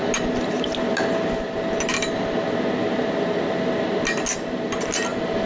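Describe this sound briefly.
Glass test tubes clinking and tapping against a wire test-tube rack as they are handled, a dozen or so light, irregular clicks. A steady room hum runs underneath.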